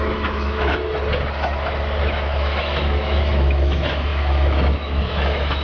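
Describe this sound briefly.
John Deere trackhoe's diesel engine running steadily, with scattered sharp cracks and snaps over it.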